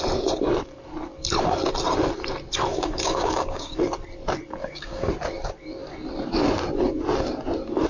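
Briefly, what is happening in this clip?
Close-miked biting and chewing of a soft cake slice: a continuous run of small sharp crunching clicks from the mouth, a bite starting it off.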